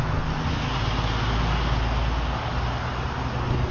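Steady low hum of a car engine idling, over outdoor background noise.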